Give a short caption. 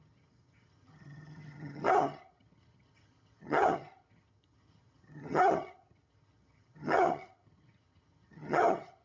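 Brindle pit bull barking a protective warning at people outside.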